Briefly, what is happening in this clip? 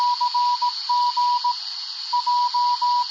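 Kenwood TH-F7 handheld radio's speaker playing a repeater's Morse code identification: a single high beep keyed in dots and dashes over steady hiss.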